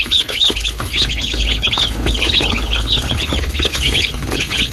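A box of young broiler chicks peeping, many short high chirps overlapping in a continuous chatter, with a low rumble underneath.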